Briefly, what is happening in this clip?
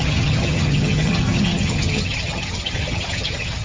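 Steady rain falling on garden plants, a continuous hiss with many small drop ticks.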